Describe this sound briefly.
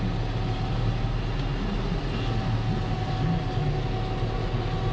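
Steady drone of heavy diesel machinery heard from inside a tractor cab: the tractor's Perkins diesel engine and a Claas Jaguar forage harvester running close ahead as it chops standing maize.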